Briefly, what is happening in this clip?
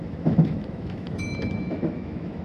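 Kintetsu electric train running, heard from just behind the driver's cab: a steady rumble of wheels on rail with scattered clicks over joints.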